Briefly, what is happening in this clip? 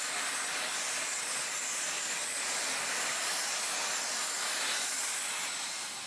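Embraer Phenom 300 business jet's twin turbofan engines running loud and steady, a rushing jet noise with a high whine, as the jet taxis past.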